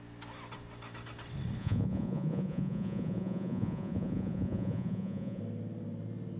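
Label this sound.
car engine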